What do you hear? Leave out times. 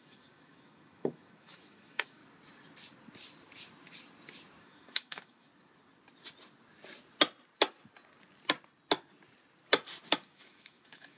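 Mason's dressing tool striking a sandstone quoin to give it a stugged finish, in sharp ringing blows.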